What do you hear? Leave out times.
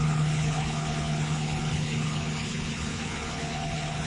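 Engine and vacuum pump of a septic pumping truck running steadily while sucking out a septic tank through the hose.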